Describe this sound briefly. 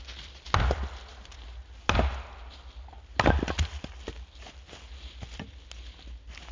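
Axe splitting firewood on a wooden chopping block.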